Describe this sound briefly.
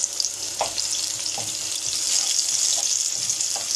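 Chopped onion and garlic sizzling steadily in hot oil in a frying pan, stirred with a wooden spoon.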